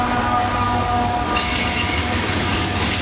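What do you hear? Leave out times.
Freight train cars rolling past on curved track.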